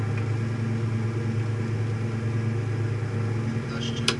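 Opel Astra GSi rally car's engine idling steadily, heard from inside the stripped cabin, with a single sharp click about three and a half seconds in.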